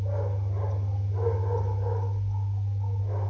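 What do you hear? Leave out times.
A steady low hum, with muffled intermittent sounds.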